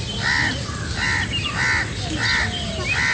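A bird calling over and over in a steady series, about one call every two-thirds of a second, with fainter chirps of other birds behind it. A single sharp click near the end.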